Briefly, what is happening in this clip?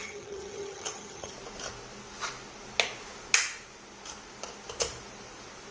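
A run of sharp clicks at irregular intervals, about ten in all.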